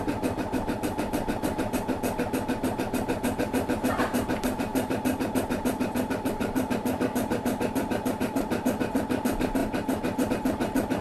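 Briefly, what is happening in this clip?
Brother SE600 embroidery machine stitching a design: the needle runs at a fast, even rate over the steady hum of the motor. A few brief louder bumps stand out.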